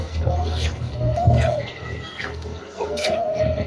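A dove cooing: three short, soft coos spaced a second or two apart, over a steady low hum.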